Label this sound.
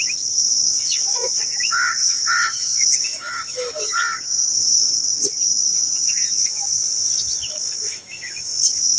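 rooster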